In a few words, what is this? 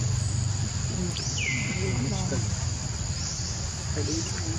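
insects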